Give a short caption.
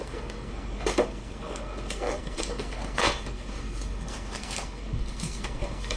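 A cardboard trading-card box being opened and its foil-wrapped card packs handled and stacked on a table. Irregular rustles, crinkles and short taps.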